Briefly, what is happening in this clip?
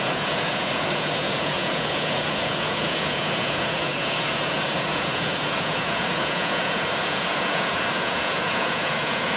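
Boeing 737-800's CFM56-7B turbofan engines running at taxi power, a steady, even jet noise.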